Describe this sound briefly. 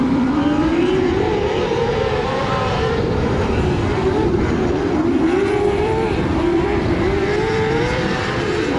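Dirt-track race car engine.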